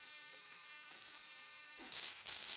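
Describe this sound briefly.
Steady faint electrical hum with a few faint ticks.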